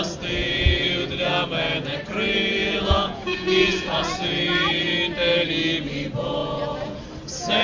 l'viv, prospekt svobody - sunday choir gathering
Lviv Oblast, Ukraine, 30 August 2009, ~17:00